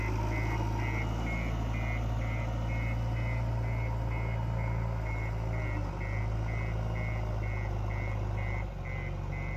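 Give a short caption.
JCB 3DX backhoe loader's diesel engine running steadily as the machine works over loose soil.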